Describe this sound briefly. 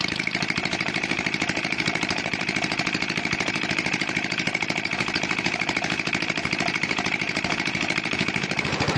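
Old Kubota stationary diesel engine running without a muffler, its bare exhaust giving a loud, rapid, even pulsing as it drives a water pump.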